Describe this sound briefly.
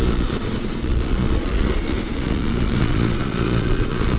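A 125cc motorcycle engine running steadily at road speed, heard from the riding bike, its note drifting gently up and down.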